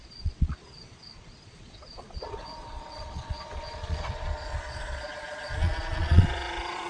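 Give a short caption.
Small electric RC speedboat's motor whining as it tows a floating box.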